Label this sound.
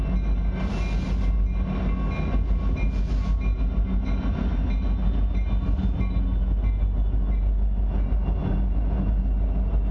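freight train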